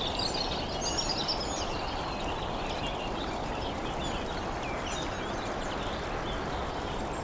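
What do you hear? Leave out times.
Steady rushing wind and tyre noise from travelling along a road.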